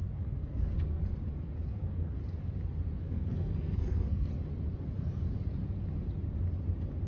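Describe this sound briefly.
Steady low rumble of a car driving along, heard from inside the cabin: engine and road noise.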